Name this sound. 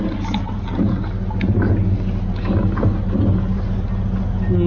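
cow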